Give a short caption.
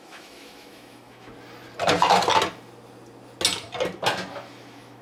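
Kitchen utensils being handled and set down on a stainless steel counter.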